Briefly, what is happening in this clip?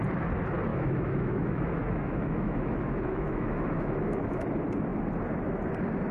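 Jet engine noise from a B-1B bomber's four turbofans as it moves along the runway.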